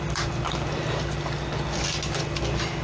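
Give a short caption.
A few faint, short crackles of crisp appalam (papad) being broken by hand into a pan of simmering dal, over a low steady hum.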